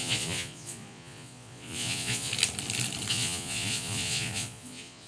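Water poured out of a pressure cooker splashing onto the ground in two pours: a short one at the start, then a longer one from about one and a half seconds in that stops near the end.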